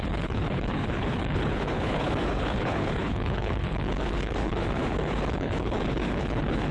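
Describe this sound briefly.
Loud, steady, distorted rushing noise with no clear pitch, carried on a racing drone's analog FPV video recording.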